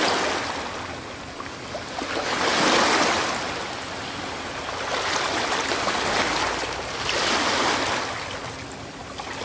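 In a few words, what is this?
ocean waves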